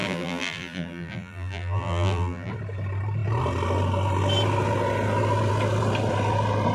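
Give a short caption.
JCB 3DX backhoe loader's diesel engine running steadily under load.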